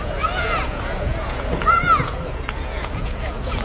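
Outdoor ambience of people in a tent camp: distant voices with several high, arching calls, the loudest about two seconds in, over a steady low rumble.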